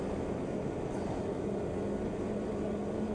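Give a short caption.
Two-stroke snowmobile engine running steadily while riding.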